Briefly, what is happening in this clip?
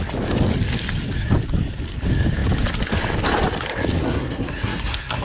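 Wind buffeting the microphone of a camera on a moving rider, over a steady rumble with irregular knocks and rattles from the bike running over rough ground.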